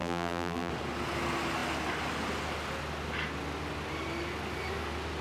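Steady rushing noise of fast, turbulent river rapids in flood.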